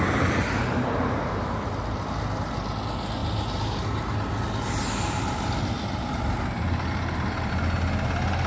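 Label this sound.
truck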